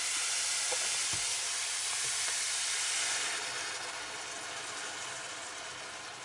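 Kale and onions sizzling in hot lard in a steel pot, a loud steady hiss with a few light knocks of the spatula. About three seconds in, broth is poured in and the sizzle dies down to a quieter bubbling.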